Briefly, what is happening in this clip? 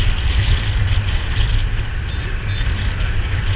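Wind buffeting the microphone over a steady wash of street traffic noise while riding through city streets.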